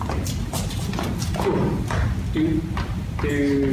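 Dancers' shoes tapping and scuffing on a wooden floor during partnered swing footwork, a quick, uneven run of steps at about two to three a second.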